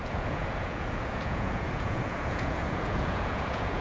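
Wind on the microphone over the sound of surf: a steady rushing noise with a heavy low rumble and no distinct events.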